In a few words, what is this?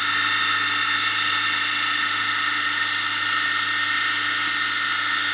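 boat engine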